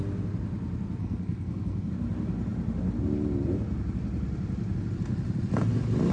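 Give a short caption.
Motorcycle engines running and revving as the bikes pull away.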